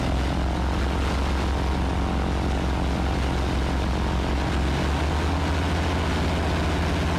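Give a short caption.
A Beechcraft Baron B55's six-cylinder Continental piston engine running steadily, close by and loud, with its propeller turning.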